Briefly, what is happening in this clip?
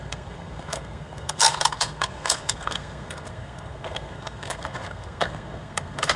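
SKS rifle's action worked by hand while cycling dummy 7.62×39 rounds.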